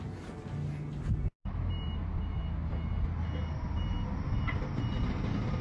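A vehicle's reversing beeper sounds about twice a second, short high beeps over a low engine rumble, as the tyre rolls back slowly onto a smartphone. It starts about a second in, after a sudden cut.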